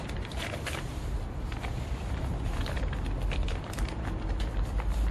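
Plastic wrapping and fabric rustling and crinkling in irregular bursts as gloved hands stuff items into a cloth tool pouch, over a steady low rumble.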